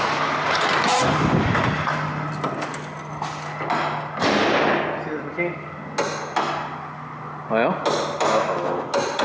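Handling and walking knocks, then several sharp clicks of wall light switches being flipped near the end, over a steady low hum. The switched circuits are still dead, so the clicks bring nothing on.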